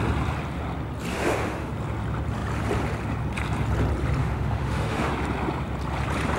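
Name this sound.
water splashing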